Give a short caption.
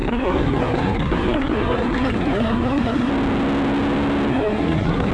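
Dirt bike engine running under way, loud, with heavy wind rush on the bike-mounted camera's microphone.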